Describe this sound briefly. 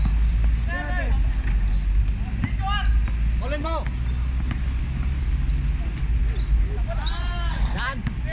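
A basketball being dribbled on an outdoor court.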